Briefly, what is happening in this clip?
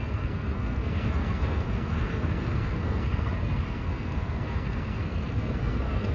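JR West 223-series electric multiple unit running at speed, a steady loud rumble of wheels on rail and running gear, with a faint whine from the traction motors. It is running hard to make up a delay.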